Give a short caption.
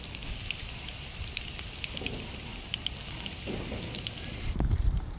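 Battered mantis shrimp deep-frying in hot oil: a steady sizzle with many small crackles and pops.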